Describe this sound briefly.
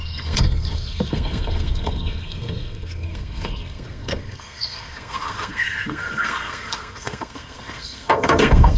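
Scattered clicks, clanks and knocks of hand work on a truck's battery terminal and jump-box clamps.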